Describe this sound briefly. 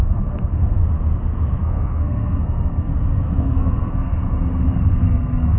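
Melbourne A-class tram and road traffic going by: a steady low rumble.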